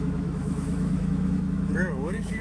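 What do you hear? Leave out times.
Car engine and road noise heard from inside a moving car, a steady low drone.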